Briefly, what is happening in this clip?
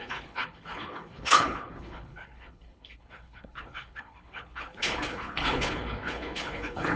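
A pit bull panting hard in the heat.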